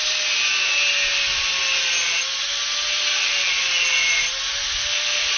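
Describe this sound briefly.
Small angle grinder with a thin cut-off disc cutting through quarter-inch mild steel plate.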